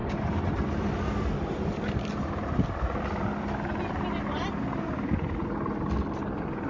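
A steady engine hum over outdoor street noise, with faint voices in the background and a short knock about two and a half seconds in.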